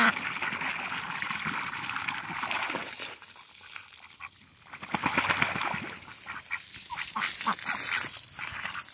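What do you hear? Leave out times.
Domestic ducks quacking.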